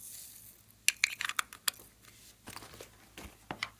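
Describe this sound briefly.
Sequined rainbow patch being handled and rubbed: scattered small clicks.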